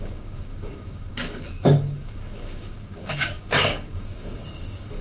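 Kitchen utensils clinking lightly against metal: four short clinks in two pairs, the first pair about a second in and the second about three seconds in, the last the loudest.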